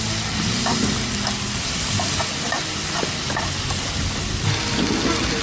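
Pork belly sizzling and crackling in a frying pan, a steady hiss broken by a few sharp clicks.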